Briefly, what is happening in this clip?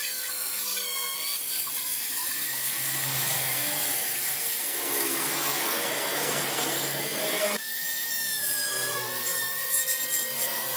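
Power tool working wood, its motor whine shifting in pitch as the load changes.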